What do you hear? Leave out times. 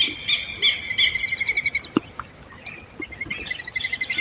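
A flock of wild ducks calling: bouts of high-pitched, rapidly repeated calls, several birds at once, with quieter gaps between the bouts.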